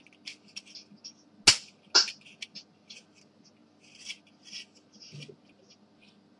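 Hard plastic parts of a Xerox toner cartridge clicking in the hands as the chip holder bar is snapped onto the cartridge's rear panel: two sharp snaps about one and a half seconds in, half a second apart, among lighter taps and handling clicks.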